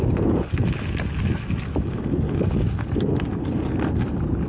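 Bicycle rolling along a dirt road, with many small rattles and clicks over a steady rush of wind on the microphone.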